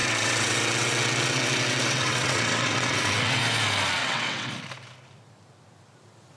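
Strimmer running loudly, then switched off about four seconds in, its pitch falling as it winds down to a stop.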